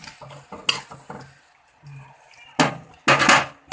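Spatula scraping and clattering against a metal kadhai while stirring minced meat frying in oil, in short irregular strokes, with several much louder scrapes near the end.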